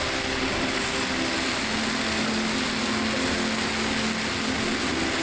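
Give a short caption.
Okonomiyaki sizzling on a flat-top griddle: a steady frying hiss with a steady mechanical hum underneath.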